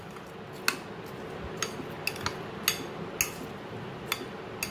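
Metal spoon stirring chopped fruit and chocolate sauce in a glass bowl, clinking sharply against the glass at irregular intervals, about nine times.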